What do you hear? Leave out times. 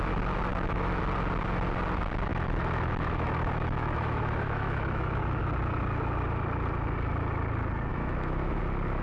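Engine of a moving vehicle running steadily under a heavy rush of wind and road noise on an on-board camera's microphone. The engine note shifts in steps a few times.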